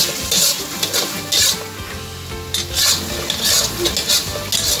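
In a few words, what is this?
stirring in wok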